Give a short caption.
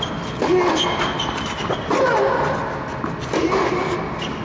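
Tennis balls struck with rackets during a rally on a clay court, echoing under an inflated dome, over a steady fan hum; pitched calls or voices come with several of the sudden sounds.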